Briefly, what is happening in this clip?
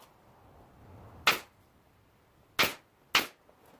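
Pneumatic nail gun firing seven sharp shots, driving nails into the wooden muntins of a window sash, the last four in quick succession.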